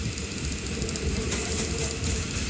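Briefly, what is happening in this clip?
Passenger train running along the track.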